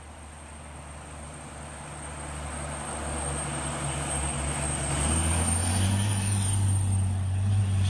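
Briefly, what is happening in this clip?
Heavy fire trucks' diesel engines running as the apparatus pull through.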